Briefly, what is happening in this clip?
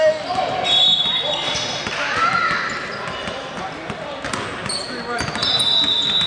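Basketball gym ambience in a large echoing hall: many players' voices talking and calling over each other, with basketballs bouncing on the hardwood court throughout. A couple of short high-pitched tones cut through.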